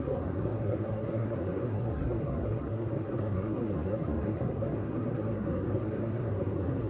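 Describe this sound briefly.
Steady cabin noise of an airliner in flight: an even low rumble of engines and rushing air, with a steady hum in it.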